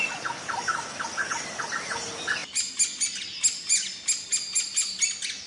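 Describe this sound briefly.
A string of different short animal-sound clips, mostly birds calling and chirping.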